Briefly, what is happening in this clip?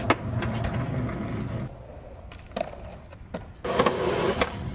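Skateboard wheels rolling on a concrete skatepark surface, broken by sharp clacks and knocks of the board on the concrete and ledges during tricks.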